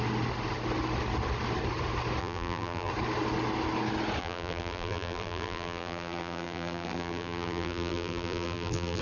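Diehl G12AJ16 12-inch desk fan running on high: a steady electric-motor hum under the rush of air from the blades. Near the end come a few sharp clicks as a hand works the push knob on the motor.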